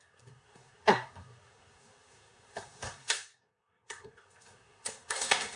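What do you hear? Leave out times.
Kitchen knife cutting onions on a hard chopping board, the blade knocking and scraping against the board in a few irregular bursts.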